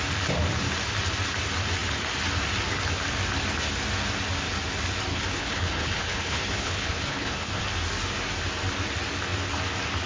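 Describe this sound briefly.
Chicken and onions sizzling steadily in a hot wok, the sizzle easing slightly over time.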